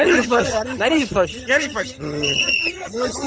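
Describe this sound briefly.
Human voices, with strongly rising and falling pitch, not taken down as words.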